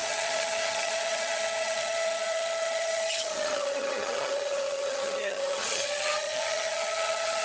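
Construction vacuum cleaner running at full suction with a steady high whine, its pipe sealed against a plastic bag wrapped around a bowling ball. About three and a half seconds in the pitch sags a little, and about two and a half seconds later it rises back.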